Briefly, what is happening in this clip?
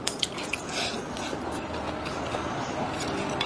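Close-miked chewing of rice and stir-fried green peppers, full of quick wet mouth clicks, with chopsticks tapping against the ceramic bowl.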